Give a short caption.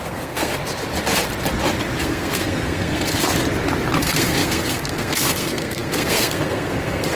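Footsteps crunching on a pebble beach, irregular clicks and scrunches of stones underfoot, over a steady hiss of surf and wind.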